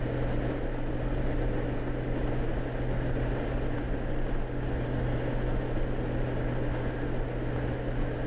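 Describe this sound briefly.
Honda GL1800 Gold Wing's flat-six engine running at a steady cruise, an even engine hum with constant pitch under rumbling wind on the microphone.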